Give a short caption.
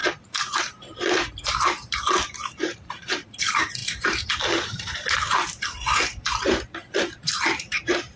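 Crushed carbonated ice being bitten and chewed: a steady run of crisp crunches, mouthful after mouthful.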